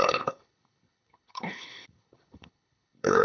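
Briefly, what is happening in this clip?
A woman burping loudly several times.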